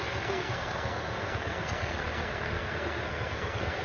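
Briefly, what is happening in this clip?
Light aircraft engine running steadily at low power, a continuous even hum with no change in pitch.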